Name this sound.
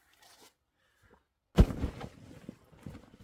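thump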